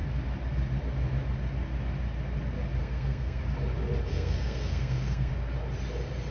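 Steady low background hum, with a few brief soft rustles from about halfway through as yarn and the crocheted piece are handled.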